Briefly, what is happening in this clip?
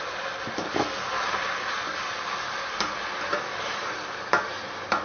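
A spatula clicking and scraping against a steel pan as crushed tomato is stirred into onions frying in hot oil.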